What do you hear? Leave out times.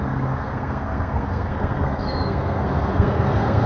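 A motor vehicle running nearby.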